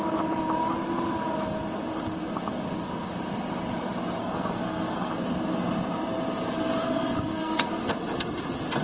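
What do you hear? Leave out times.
Kobelco SK235SR hydraulic excavator running steadily as it works, engine and hydraulics with a whine that comes and goes as the boom and bucket move.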